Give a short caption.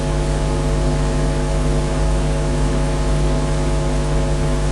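Steady electrical mains hum: a constant low buzz with many even overtones over a faint hiss, unchanging throughout.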